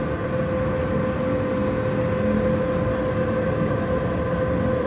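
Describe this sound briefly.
Steady hum with one constant tone from a powered-on but idle MultiPro MMA 120 G-KRK IGBT inverter stick welder, its cooling fan running.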